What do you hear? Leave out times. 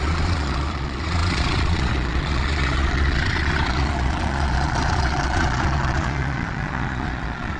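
Class 37 diesel-hauled test train departing: a heavy diesel engine rumble mixed with wheel noise from the passing coaches.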